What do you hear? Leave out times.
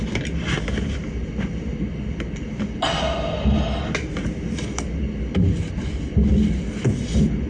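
Distant aerial fireworks bursting, heard as about a dozen irregular thuds and pops heard from indoors.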